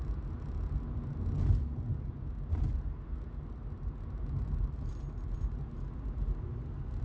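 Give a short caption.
Car cabin noise while driving: a steady low road and engine rumble, with a few light clicks and rattles now and then.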